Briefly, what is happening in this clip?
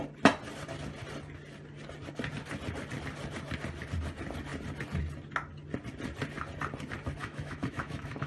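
Small boiled potatoes tumbling and knocking inside a plastic container as it is shaken to coat them in spices: a continuous, irregular run of soft knocks and rubbing, with a faint steady low hum underneath.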